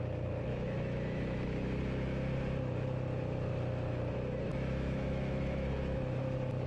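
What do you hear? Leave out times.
Royal Enfield Meteor 350's single-cylinder engine running on the move, its pitch rising and falling with the throttle and gear changes.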